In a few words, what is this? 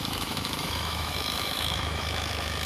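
motorcycle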